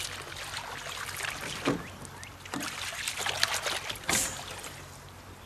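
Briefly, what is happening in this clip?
Water splashing and sloshing beside a small aluminium fishing boat in several bursts, with scattered clicks and knocks.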